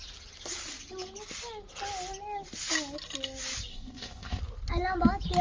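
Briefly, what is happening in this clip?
Bundled straw broom swishing across a concrete yard in repeated short strokes, with a young child's voice babbling now and then.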